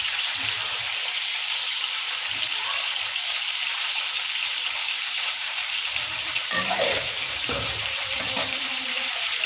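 Beef koftas sizzling steadily in hot oil and masala in an aluminium karahi, with one brief knock about six and a half seconds in.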